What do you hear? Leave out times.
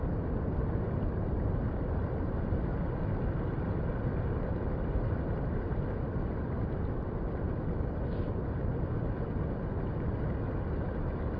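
Distant ocean surf on a low-tide beach: a steady, low rushing wash of small waves breaking offshore, with no separate wave crashes standing out.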